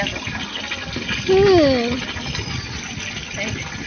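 Water running from an outside tap and splashing onto a concrete floor as fish pieces are rinsed by hand. A short, falling vocal sound comes about one and a half seconds in.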